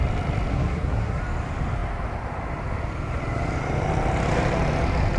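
Steady road noise while riding along a road: low wind rumble on the microphone and a faint, even vehicle engine hum, swelling slightly about three and a half to four and a half seconds in.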